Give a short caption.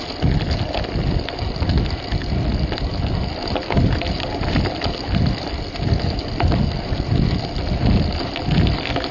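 Wind buffeting the microphone of a GoPro Hero2 while a full-suspension mountain bike rolls over a gravel forest road, with tyre crunch and many small clicks and knocks from the bike and stones.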